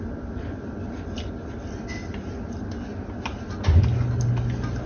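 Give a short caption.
Millet being swirled by hand in water in a stainless steel bowl to wash it and let the small stones sink: faint sloshing and drips with small clicks against the steel.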